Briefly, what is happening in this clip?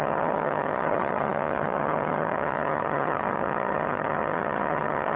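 Quicksilver Sprint ultralight's two-stroke engine and propeller running steadily in flight, with wind rushing over the open airframe.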